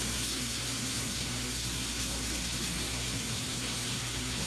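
Steady low hum and hiss of room tone, with no distinct sounds standing out.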